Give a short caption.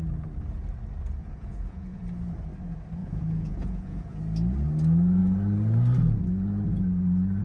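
Jeep Gladiator Rubicon's Pentastar V6 running loud with its exhaust removed, heard from inside the cab while driving.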